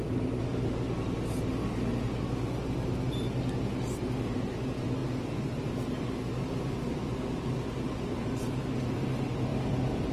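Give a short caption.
Supermarket ambience: a steady low machine hum from the store's refrigerated display cases and ventilation, with faint background voices and a few light clicks and rustles of plastic packaging being handled.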